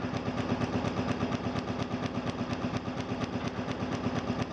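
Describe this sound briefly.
Tracked demolition excavators at work: a diesel engine runs steadily under a fast, continuous rattle of impacts.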